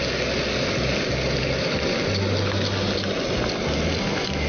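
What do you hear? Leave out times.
Ham slices frying in a pan over a camp stove: a steady sizzling hiss with scattered small crackles.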